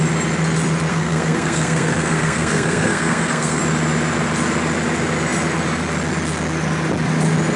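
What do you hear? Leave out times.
Diesel semi-truck engines running steadily side by side in a tunnel, with a high whistle rising and falling over them.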